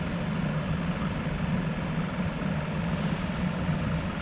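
Steady low mechanical hum of a running engine or motor, even throughout with no rise or fall.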